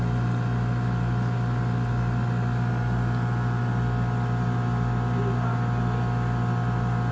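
A steady low hum that holds an even level and pitch throughout.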